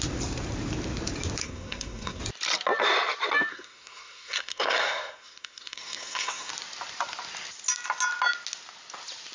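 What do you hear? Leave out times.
A portable gas camp stove being set up by hand: a string of sharp clicks, clinks and knocks as its metal and wooden parts and a gas canister are handled and fitted.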